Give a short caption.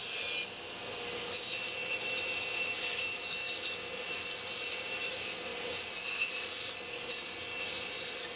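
Bandsaw blade cutting a circle out of a cedar board as the blank is turned on a circle-cutting jig: a steady high hiss of sawing over the saw's faint running hum.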